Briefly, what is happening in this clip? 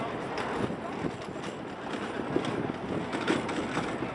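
Indistinct chatter of people talking nearby over a busy, steady outdoor background noise, with some rattling running through it.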